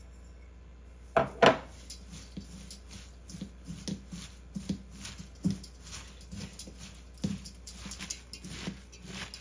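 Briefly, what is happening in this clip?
Hands tossing and squeezing salted chopped napa cabbage in a stainless-steel colander, making irregular crunching and rustling with dull knocks of the colander.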